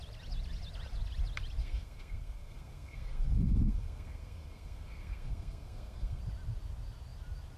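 Wind buffeting the microphone in an uneven low rumble, with a strong gust about three and a half seconds in. Faint bird chirps sound over it.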